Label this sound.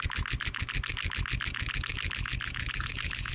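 mouth sounds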